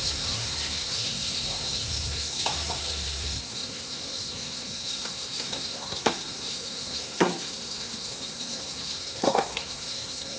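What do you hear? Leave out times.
Hot oil sizzling on freshly fried chilies, shallots and tomatoes just tipped into a stone mortar.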